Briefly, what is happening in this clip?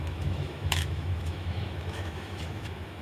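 Small metal laptop screws and a precision Phillips screwdriver clicking against a laptop's plastic bottom case as screws are taken out: three sharp clicks, over low rubbing and handling noise.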